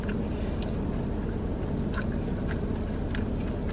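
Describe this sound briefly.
Close-up chewing of a bite of chili cheese dog: soft, wet mouth clicks scattered throughout.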